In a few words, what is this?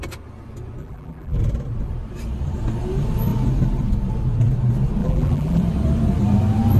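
vehicle engine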